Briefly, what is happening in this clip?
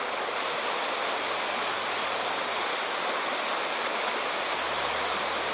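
Fast-flowing stream rushing over rocks, a steady, even hiss of water.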